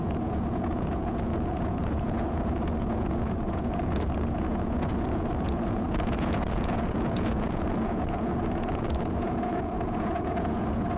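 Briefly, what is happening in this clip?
Off-road vehicle engine running loud and steady while driving over a rough dirt track, with short knocks from the bumpy ground and wind on the microphone.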